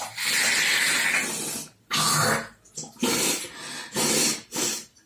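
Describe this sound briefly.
Nasal rinsing with warm salt water from a cupped palm over a sink: repeated short, sharp sniffs and snorts as the water is drawn up a nostril and blown and spat back out, with water splashing.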